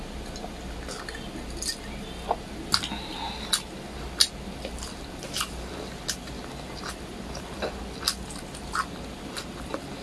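Close mouth sounds of a person chewing braised pork humba and rice, with irregular wet clicks and smacks scattered through the chewing.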